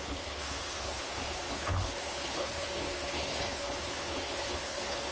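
Neato D7 robot vacuum running across the room: a steady whirr of suction motor and brush with a faint steady whine, and one sharp thump a little over one and a half seconds in.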